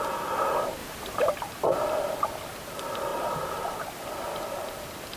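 Muffled underwater sound picked up through a camera's waterproof housing, swelling and fading, with two sharp knocks about one and a half and two seconds in.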